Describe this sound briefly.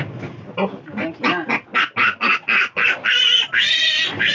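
Two-day-old piglet squealing in distress while held upside down and handled for bloodless castration. Short grunting calls come first.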